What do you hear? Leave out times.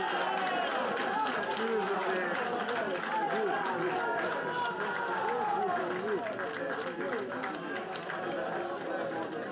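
Small crowd of football spectators and players shouting and cheering a goal.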